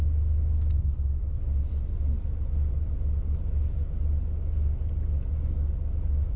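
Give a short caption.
Coach's diesel engine running with a steady low rumble, heard from inside the passenger cabin while the coach creeps slowly through the yard.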